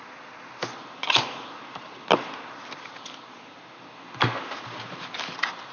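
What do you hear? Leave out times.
Trading cards being handled and set down on stacks of cards: a string of faint taps and clicks with light rustling between them.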